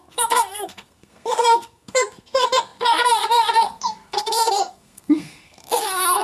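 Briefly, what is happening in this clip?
A baby laughing in a string of short, high-pitched bursts of giggles.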